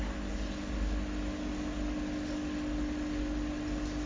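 Steady hum of an aquarium pump, with one constant low tone over a faint hiss.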